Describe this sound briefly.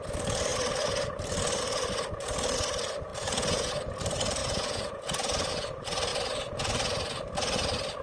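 Electric wood lathe spinning a large log while a hand-held gouge cuts into it: a steady hum under the scraping hiss of wood being shaved off.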